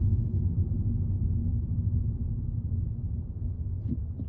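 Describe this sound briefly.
Car on the move: a steady low rumble of engine and road noise.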